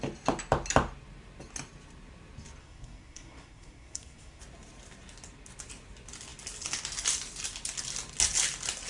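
A few sharp taps of cards and plastic holders being handled about half a second in. Then a foil trading-card pack crinkles and is torn open, loudest near the end.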